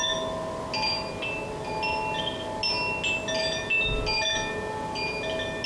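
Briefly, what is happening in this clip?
Handheld cylindrical wind chime, held up and gently swayed, ringing with an irregular scatter of light strikes whose overlapping tones hang on and fade.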